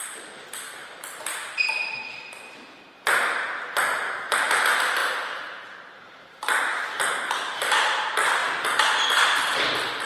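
Table tennis ball clicking off table and rackets, each hit with a short ring. Scattered bounces come while play is paused, then a rally of quick hits starts about two-thirds of the way in. A short squeak sounds about two seconds in.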